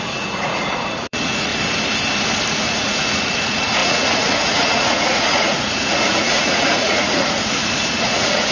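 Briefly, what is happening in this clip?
Steady engine and rushing noise of fire engines running their pumps and hose jets at a large building fire.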